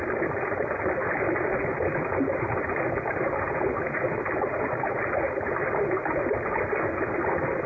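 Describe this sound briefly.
Spring water trickling over rocks: a faint, steady babble made of many tiny splashes and drips.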